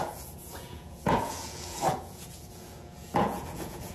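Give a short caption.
York peel-and-stick vinyl wallpaper being pressed and rubbed onto the wall by hand and with a plastic smoother: a series of scraping, rustling strokes.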